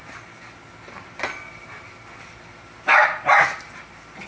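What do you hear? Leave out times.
Miniature schnauzer barking in sharp single barks and quick runs of two to four, about eleven in all.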